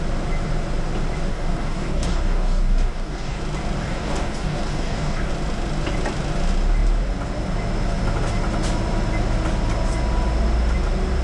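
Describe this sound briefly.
Scania city bus under way, its engine and rolling noise heard from the driver's seat as a steady low rumble.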